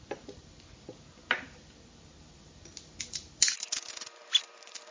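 A glass cutter's wheel scraping a label on a glass bottle in two short strokes. Then, from about three seconds in, the label is peeled off the glass with a run of sharp crackling and tearing.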